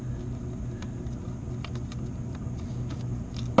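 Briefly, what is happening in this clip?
Small clicks and plastic rattles of the camshaft position sensor's wiring connector being handled and pushed onto the sensor by gloved fingers, over a steady low hum.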